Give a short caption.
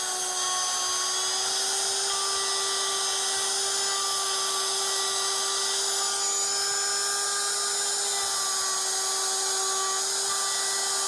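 Compact trim router running at full speed with a steady high whine, its quarter-inch four-flute bit widening a hole in a board for a T-nut insert; the pitch wavers slightly as the bit cuts.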